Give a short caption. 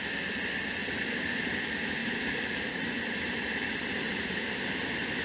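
Hyosung GD250N single-cylinder motorcycle cruising steadily at road speed: engine drone mixed with a steady rush of wind noise.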